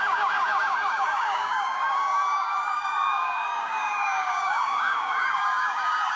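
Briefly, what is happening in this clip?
Sirens of several ambulances and fire trucks going by at once, overlapping: slow wail sweeps rising and falling over fast yelp warbles.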